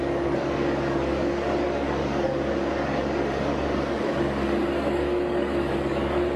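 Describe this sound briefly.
Engine and hydraulics of a floating pontoon excavator running steadily, a constant drone with a held hum.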